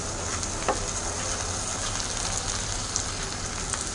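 Hot oil sizzling steadily in a non-stick frying pan as steamed, spice-coated egg cakes shallow-fry, with a few faint crackles.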